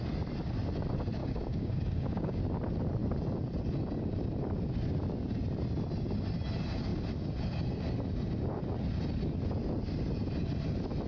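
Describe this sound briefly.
Double-stack intermodal freight train's well cars rolling past close by: a steady, loud rumble of steel wheels on rail.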